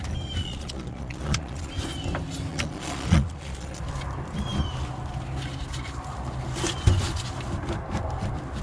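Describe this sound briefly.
Scattered clicks, taps and knocks of hand work on a truck steering box.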